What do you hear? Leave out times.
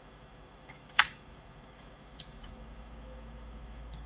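Scattered clicks of a computer mouse and keyboard, irregularly spaced, over a steady low electrical hum.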